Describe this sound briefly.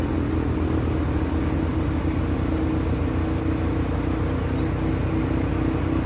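Quad ATV engine running and revving as it drives through a shallow river, with splashing water.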